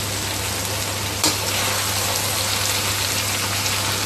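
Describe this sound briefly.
Onions and sauerkraut frying in oil in a nonstick wok: a steady sizzle as the cabbage is tipped in and stirred. A few sharp clinks and knocks of the spoon and bowl against the pan cut through it.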